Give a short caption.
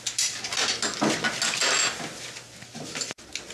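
Poker chips clattering and clicking together as they are picked up and piled.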